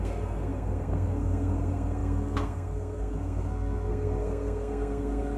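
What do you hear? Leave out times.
Truck-mounted knuckle-boom crane running as it swings a load of concrete blocks.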